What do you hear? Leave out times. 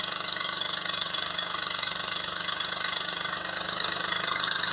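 Honda BF40B four-stroke outboard engine idling steadily out of the water, cooled by a hose, with water splashing out around the propeller.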